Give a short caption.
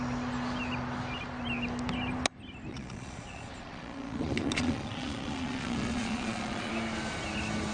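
Electric motor and propeller of an E-flite Beast 60E RC biplane humming steadily in a hover, its pitch shifting with the throttle.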